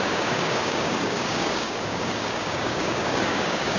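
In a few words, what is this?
waves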